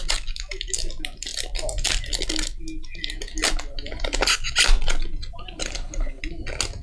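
Trading-card pack wrapper crinkling and tearing as it is opened by hand, with cards shuffled against it: irregular crackles all the way through and one sharper crack about five seconds in.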